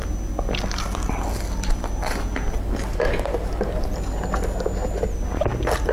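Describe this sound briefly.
Close-miked eating sounds: a person biting and chewing soft food, with many short sharp mouth clicks and squelches.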